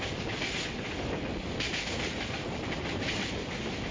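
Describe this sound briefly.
Wheels of a VT 614 diesel railcar running along the track, heard from an open window: a steady rolling rumble with irregular clickety-clack from the wheels passing over rail joints.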